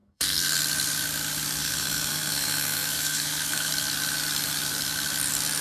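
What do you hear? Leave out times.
1400 PSI pressure washer running steadily, its motor humming under the hiss of the water jet as it blasts dissolved dip off a car roof.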